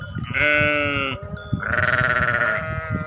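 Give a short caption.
Sheep and goats of a grazing flock bleating.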